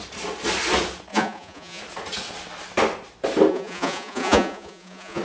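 Cardboard box and packing material being handled as hands rummage inside an appliance box: irregular rustling and scraping of cardboard, foam and plastic wrapping, with a few sharper bumps in the middle.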